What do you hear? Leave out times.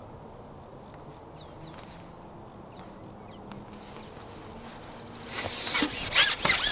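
A long match-fishing pole being shipped back.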